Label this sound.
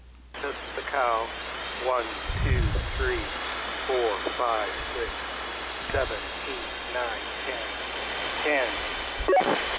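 radio receiver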